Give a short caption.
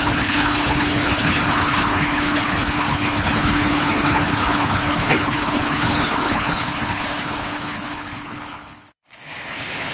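Wide belt sanding machine and its automatic plywood feeding line running, a steady mechanical noise with a low hum.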